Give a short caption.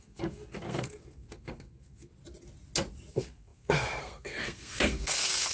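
Light metallic clinks and scrapes of hand work on the engine's oil filter adapter housing.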